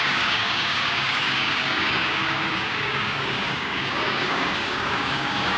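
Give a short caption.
Model electric train running on layout track.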